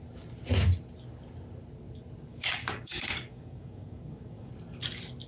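Small handling sounds of electrical wire and small parts being worked by hand: a soft knock about half a second in, a few sharp clicks and rustles near the middle, and a faint click near the end.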